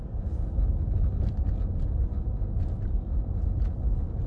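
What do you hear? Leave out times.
Steady low rumble of a car driving along a road: tyre and engine noise with no pitched tone standing out.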